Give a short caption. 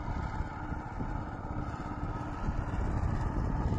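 Diesel engine of a Syfeng 25 two-wheel power tiller running steadily under load as its 24 blades churn wet paddy mud.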